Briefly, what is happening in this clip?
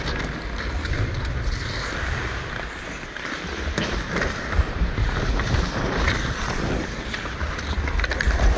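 Ice hockey rink sounds: skates scraping and carving on the ice, with scattered clacks of sticks and puck.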